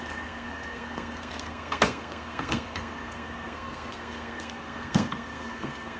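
Steady electrical hum with a thin high whine, broken by a few short sharp knocks or clicks, the loudest about one and a half seconds in and another about four and a half seconds in.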